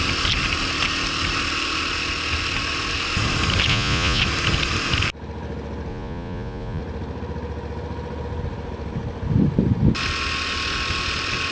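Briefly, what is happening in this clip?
Honda Super Cub 50's small four-stroke single-cylinder engine running while riding, under a steady high hiss.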